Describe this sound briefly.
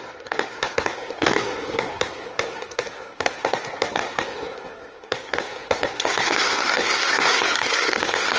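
Fireworks bursting overhead: a long run of sharp pops and crackles, with hissing, crackling stretches between them.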